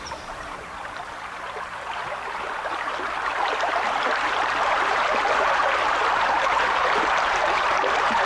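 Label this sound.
water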